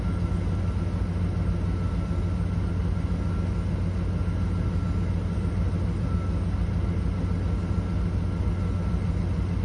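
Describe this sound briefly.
DE10 diesel-hydraulic locomotive idling with a steady low engine drone.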